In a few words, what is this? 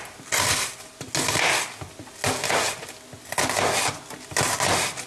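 knife chopping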